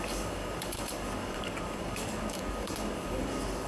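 Computer keyboard keystrokes, a few scattered clicks with louder clusters about a second in and near three seconds, as a terminal command is retyped and entered.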